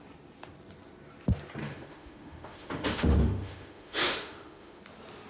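A single sharp click about a second in, then a dull thump and, a second later, a short breathy rush of noise.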